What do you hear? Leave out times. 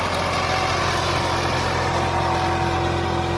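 Massey Ferguson 260 tractor's turbo diesel engine running steadily under load while pulling a disc harrow.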